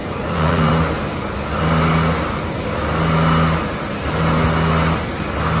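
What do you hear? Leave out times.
Can depalletiser running on a canning line: a steady mechanical din of machinery and empty cans.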